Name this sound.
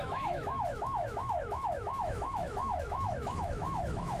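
siren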